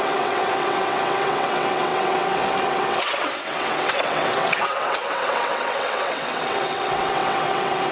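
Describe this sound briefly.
A Selco two-ram cardboard baler running: its hydraulic power unit gives a steady whine over a loud hiss while the ram pushes finished bales out.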